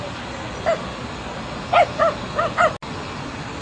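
A dog barking in short high yaps: one about a second in, then four in quick succession about two seconds in, over steady background noise.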